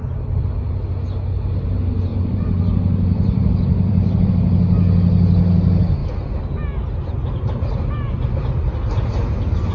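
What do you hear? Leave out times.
Double-headed Class 68 diesel-electric locomotives with a freight train approaching: a low diesel engine note first, stepping in pitch.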